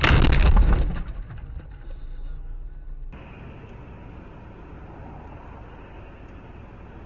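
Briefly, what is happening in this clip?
Car collision heard from inside a car.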